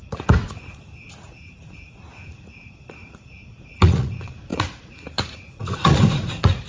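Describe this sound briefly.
Basketball dribbled on a concrete driveway.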